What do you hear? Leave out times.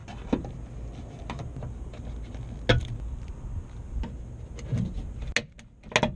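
Scattered sharp clicks, taps and knocks of hand work on a stripped car door: a metal clip removal tool against the door and a plastic wiring connector being handled.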